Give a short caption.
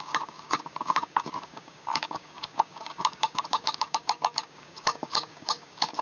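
Glossy slime with foam beads being stirred and folded with a spatula on a glass plate, giving dense rapid crackling and clicking.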